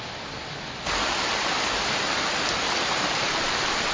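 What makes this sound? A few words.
stream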